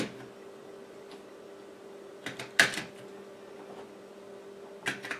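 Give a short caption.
AA batteries being pressed one by one into the KX3's spring-contact battery holder.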